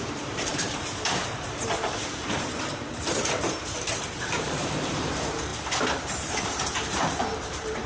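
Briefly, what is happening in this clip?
Automatic garment bagging machine and its overhead hanger conveyor running: irregular clacks and short whooshes of moving mechanism, over a faint steady hum.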